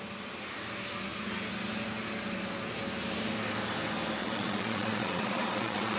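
A steady motor hum with a hiss over it, slowly growing louder.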